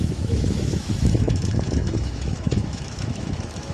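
Wind buffeting the microphone of a camera moving along a street: an uneven, gusty low rumble over a faint outdoor hiss, easing a little near the end.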